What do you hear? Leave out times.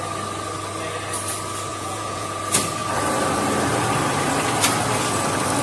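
Silicone embossing press running with a steady low hum and a thin high tone.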